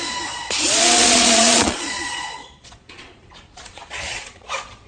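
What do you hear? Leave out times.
Electric pressure washer running, its motor hum under the hiss of the water jet on concrete.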